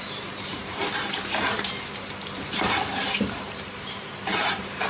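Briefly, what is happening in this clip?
A metal slotted spoon stirs chicken koftas in thick, creamy curry gravy in a nonstick pan, with soft squelching and a few scrapes and knocks of the spoon against the pan, over a faint sizzle on low heat.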